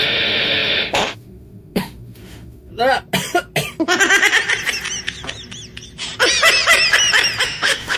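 A man coughing in several bouts of quick repeated coughs, with his hand over his mouth while eating.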